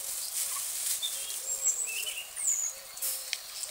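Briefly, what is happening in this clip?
White domestic ducks faintly murmuring and splashing as they preen and dabble, with scattered sharp little clicks and, now and then, short high bird chirps.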